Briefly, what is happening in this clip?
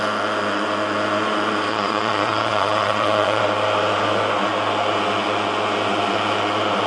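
TS 35A pulse-jet thermal fogger running steadily while fogging, a loud continuous buzzing drone that does not change in pitch or level.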